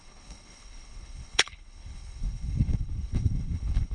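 A single sharp click about one and a half seconds in, then low, uneven rubbing and handling noise as a flint arrowhead is turned over in the fingers close to the microphone.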